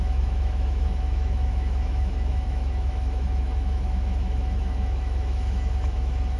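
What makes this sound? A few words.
car engine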